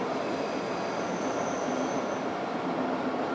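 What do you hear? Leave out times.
DB class 111 electric locomotive and its regional train coaches rolling across a steel arch viaduct: a loud, steady rumble of wheels on rail and bridge.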